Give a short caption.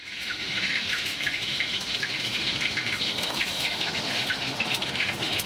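Wok of cooking oil heating over a high gas burner, giving a steady hiss with fine, fast crackling.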